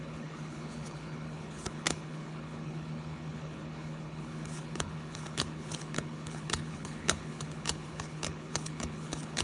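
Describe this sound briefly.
Football trading cards being flicked one at a time off a stack in the hand, each card giving a short crisp snap.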